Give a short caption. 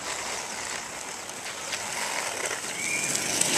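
Inline skate wheels rolling on asphalt.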